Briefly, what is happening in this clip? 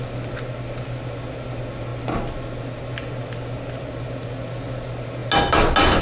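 Kitchen range hood fan running with a steady low hum, while metal tongs clink against a skillet holding simmering shrimp shells. A few scattered clicks come first.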